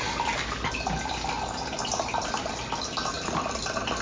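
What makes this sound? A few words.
blender jar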